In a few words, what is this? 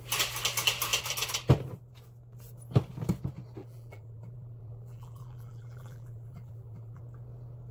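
shaker bottle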